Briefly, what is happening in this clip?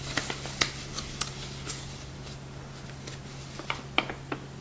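Printed paper leaflet being unfolded by hand.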